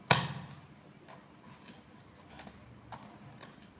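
Pliers clicking against small metal fittings on a plastic wire basket: one sharp click near the start, then a few faint clicks.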